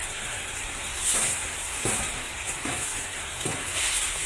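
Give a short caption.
Pork belly braising in a soy sauce and oyster sauce mixture in a stainless steel wok: the liquid sizzles and bubbles steadily, with a few small pops scattered through.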